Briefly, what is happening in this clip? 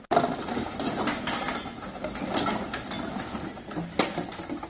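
A plastic bag of empty bottles rustling.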